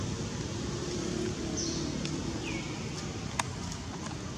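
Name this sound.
traffic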